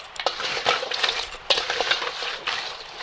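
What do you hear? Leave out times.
Metal spoon clinking and scraping against a stainless steel bowl as raw blue crabs are tossed in their seasoning marinade, the shells knocking together.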